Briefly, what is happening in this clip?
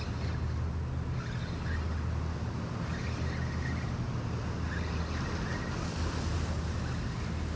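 Ocean surf breaking and washing over the boulders of a rock jetty: a steady rush that swells now and then, over a constant low rumble.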